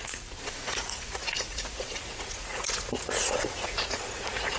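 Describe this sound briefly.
Close-up mouth sounds of chewing a mouthful of tender beef and rice, with occasional sharp smacks.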